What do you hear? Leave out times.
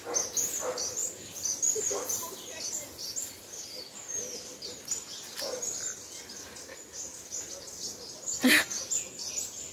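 Small birds chirping steadily in garden greenery, with faint distant voices.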